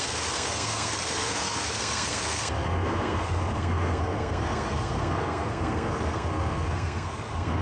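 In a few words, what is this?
artificial rain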